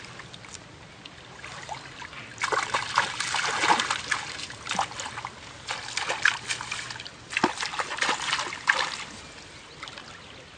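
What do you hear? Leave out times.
Hooked fish splashing at the river surface in bursts of sloshing water as it is played in and drawn into a landing net.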